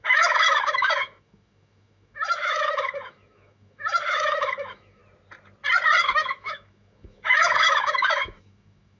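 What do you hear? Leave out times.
Tom turkey gobbling.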